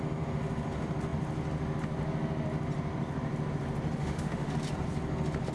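Interior of a Volvo B10BLE single-deck bus under way: its six-cylinder diesel engine runs at a steady pitch as the bus cruises, with a few light rattles from the cabin fittings.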